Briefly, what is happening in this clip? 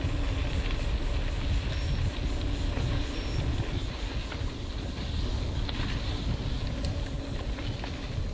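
Steady wind rumble on the microphone of a camera riding along on a moving bicycle, with road noise underneath.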